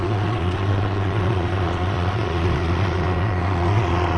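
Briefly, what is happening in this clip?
A steady low machine drone with a few constant tones over it, like an engine or motor running without change.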